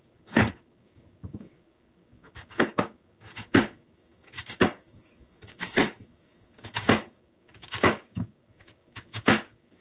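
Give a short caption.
Kitchen knife slicing a raw zucchini into rounds on a cutting board.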